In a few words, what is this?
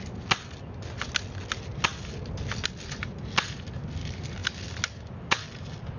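airsoft gun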